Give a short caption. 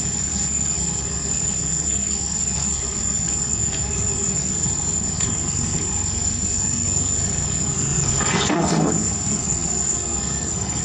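Steady high-pitched drone of insects chirring, with a few short, loud thumps.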